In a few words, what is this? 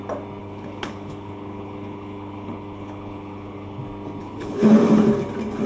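sewing machine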